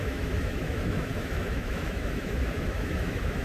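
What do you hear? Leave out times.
Steady engine and road noise inside a four-wheel-drive vehicle driving on a snowy highway in a blizzard, a heavy low rumble throughout.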